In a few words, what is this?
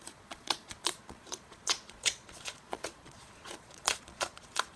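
slime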